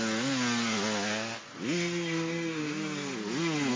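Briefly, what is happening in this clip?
Several vintage twinshock motocross bikes racing through a corner, their engines revving hard, with the pitch rising and falling as the riders shut off and accelerate.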